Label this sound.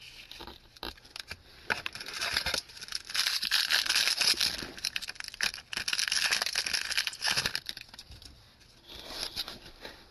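booster pack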